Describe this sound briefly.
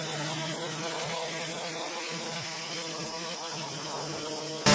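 Zenoah BCZ261 brush cutter's 25.4 cc two-stroke engine running as its nylon cutter head cuts grass, the pitch dipping and recovering under load.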